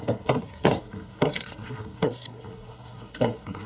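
Irregular light knocks and taps, about seven of them, as browned chicken thighs are handled and shifted in a metal pan.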